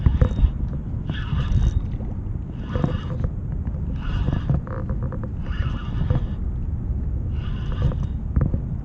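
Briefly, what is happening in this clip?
Wind buffeting the microphone and water slapping against a kayak hull.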